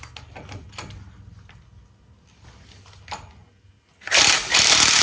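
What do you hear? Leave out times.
Steel brake parts and tools being handled during a front brake job: scattered clicks and knocks of metal on metal.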